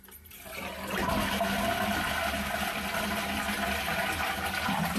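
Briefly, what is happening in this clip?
First test flush of a newly installed rear-outlet (back-to-wall) toilet. A few faint clicks come first.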